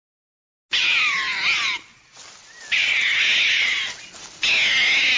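Meerkats calling: a run of long, shrill, wavering calls, starting about half a second in and repeated three times with short breaks between them.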